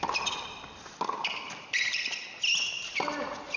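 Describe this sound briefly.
Tennis rally on an indoor hard court.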